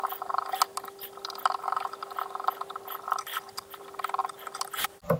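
Fly-tying thread being wound by hand from a bobbin holder around a wire lure shank: faint, repeated soft scratching and rustling, with a faint steady hum that stops about five seconds in.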